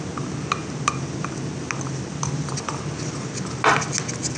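Wooden popsicle stick stirring a watery guar gum and water mixture in a glass bowl: faint, irregular light ticks of the stick against the glass, with one sharper knock near the end.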